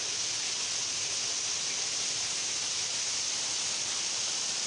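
Steady, unbroken rushing noise, even in level and loudest in the upper range.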